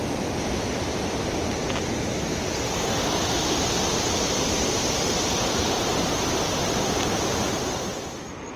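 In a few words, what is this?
river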